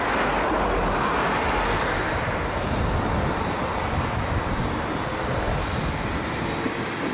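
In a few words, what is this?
aircraft engine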